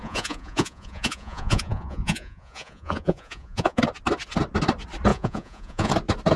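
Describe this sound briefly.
Galvanized wire mesh being bent and pressed down by hand over the edge of a wooden frame, giving a run of irregular sharp clicks and rattles.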